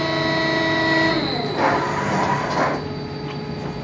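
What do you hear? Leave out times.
CNC hydraulic press brake's electric drives whining steadily.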